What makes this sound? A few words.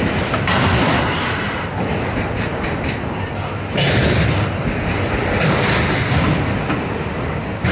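freight train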